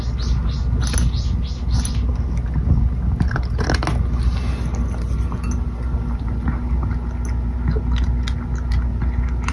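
A cat eating dry kibble from a bowl: a run of faint crunches, closer together in the first two seconds, with one sharper crunch about four seconds in.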